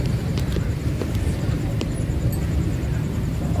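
Street noise of a busy market with motorbike traffic: a steady low rumble with a few faint clicks.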